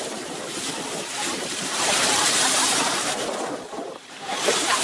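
Water splashing and sloshing against a boat's hull as a large fish thrashes at the surface; the splashing is loudest from about two to three seconds in.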